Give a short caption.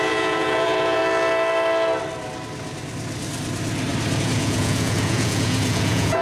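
CSX freight train's diesel locomotive horn, a multi-note chord, sounding long blasts for the grade crossing.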